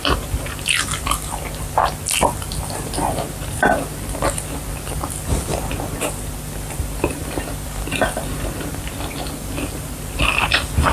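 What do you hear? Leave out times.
Close-miked eating sounds: chewing and lip smacking, with many short, sharp mouth clicks scattered throughout, as rice and chicken fillet are eaten with the fingers.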